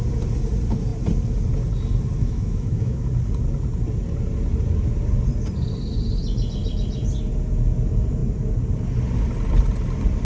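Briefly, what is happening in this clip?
Car interior noise while driving slowly at about 20 mph: a steady low rumble of engine and tyres with a faint steady hum.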